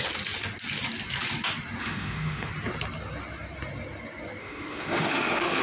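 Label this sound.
ladle and pot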